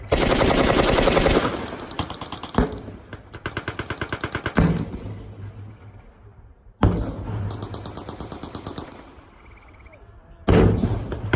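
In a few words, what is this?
machine gun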